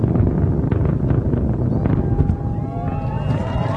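Antares 230 rocket's first stage, two RD-181 engines at full thrust, heard from the ground as a steady low rumble with scattered crackles during ascent.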